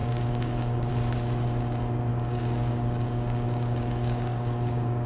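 Stick (MMA) welding arc from a VEVOR 140A inverter welder set to 60 amps on 1/8-inch steel: a steady sizzling hiss with two brief breaks, cutting off shortly before the end. A steady low hum runs underneath.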